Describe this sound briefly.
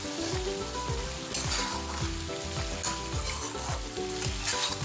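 Fried fish pieces and diced cucumber sizzling in a hot wok while a metal spatula stirs them. The spatula clacks sharply against the pan a few times.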